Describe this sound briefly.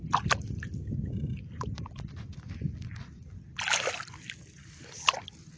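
Shallow water and soft mud sloshing as a hand digs through them feeling for clams.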